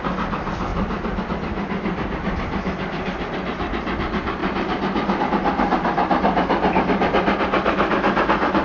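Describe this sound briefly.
Steam locomotive hauling a train, heard from afar: its exhaust beats come in a rapid, regular rhythm with a hiss of steam, growing louder as it approaches.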